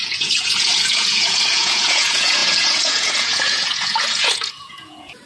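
Water poured in a steady stream from a plastic jug into a large aluminium pot, splashing on the pot's bottom; the pouring stops abruptly about four and a half seconds in.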